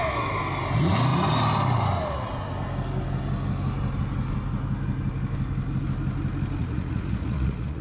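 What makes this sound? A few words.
truck engine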